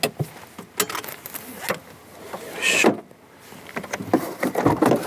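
Scattered clicks, knocks and rustles of someone getting into and out of a Suzuki Jimny through its open door, with a louder knock about two and a half seconds in and a cluster of knocks shortly before the end.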